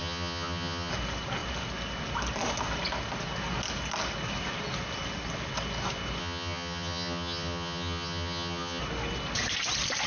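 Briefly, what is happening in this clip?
A knife filleting a bass on a plastic cutting board.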